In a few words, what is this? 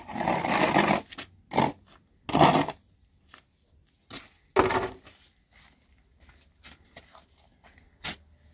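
scraping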